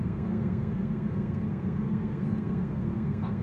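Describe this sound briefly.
Steady low hum of a Saab 340B+ turboprop cabin on the ground.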